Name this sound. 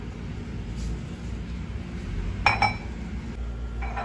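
water tap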